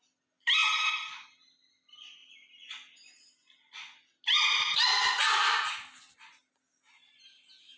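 Pug barking in high-pitched yaps: one bark about half a second in, then a quick run of several barks around the middle.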